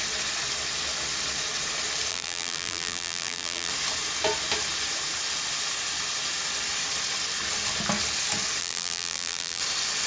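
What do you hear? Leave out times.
Kitchen tap running a thin stream of water into a stainless steel sink: a steady hiss and patter.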